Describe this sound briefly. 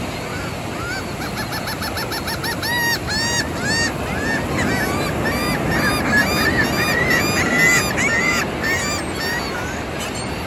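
Gulls calling over steady ocean surf.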